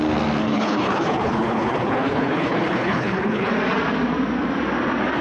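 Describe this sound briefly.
Train hauled by an Indian Railways conventional electric locomotive passing close at speed.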